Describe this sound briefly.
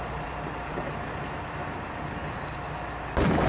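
Aerial firework shells bursting.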